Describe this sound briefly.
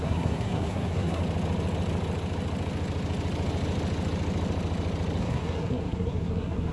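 Airboat engine idling steadily, a low even throb with a fast regular pulse.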